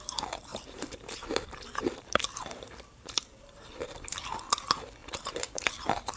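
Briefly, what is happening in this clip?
Close-up crunching bites and chewing of a hard, brittle lump, a steady run of sharp crunches and mouth sounds.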